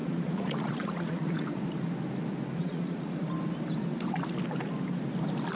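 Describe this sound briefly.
Kayak paddle strokes in calm lake water: the blade dipping and splashing now and then, with a few light clicks, over a steady low background hiss.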